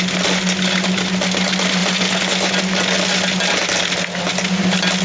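Concrete vibrator running in freshly placed concrete inside an insulated concrete form wall: a steady buzzing hum under dense gritty crackling. It is consolidating the concrete, driving out air so it flows in under a window buck.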